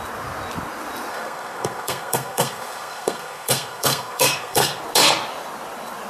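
Hammer driving a nail through a metal fence bracket into a timber fence post: about ten sharp strikes in quick succession starting about two seconds in, the last one the loudest.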